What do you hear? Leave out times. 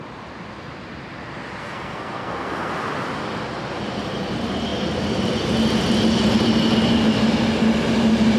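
Long locomotive-hauled passenger train passing.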